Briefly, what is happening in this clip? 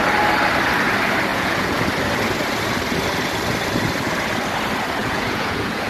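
Steady outdoor road-traffic noise, an even hiss over a low hum, easing slightly in loudness.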